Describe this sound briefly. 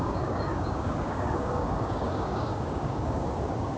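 Steady low outdoor rumble.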